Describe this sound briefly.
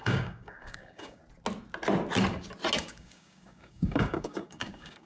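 Irregular knocks, clicks and thunks of a Honda Civic hatchback's door trim panel and its plastic clips being pried and worked loose by hand.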